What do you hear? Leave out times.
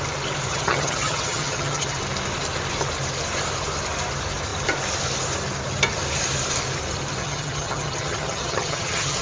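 Chicken pieces in spiced gravy sizzling in a pan as they are stirred with a wooden spatula, with a few light knocks of the spatula against the pan. A steady low hum runs underneath.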